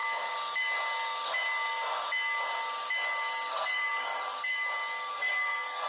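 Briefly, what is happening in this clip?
Model steam locomotive's sound system chuffing steadily, with a steady high whine underneath, as the locomotive and its cars roll past on the track.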